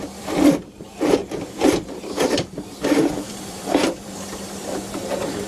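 Rhythmic rubbing strokes, roughly one every two-thirds of a second, over a faint steady hum.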